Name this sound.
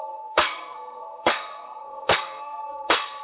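steel target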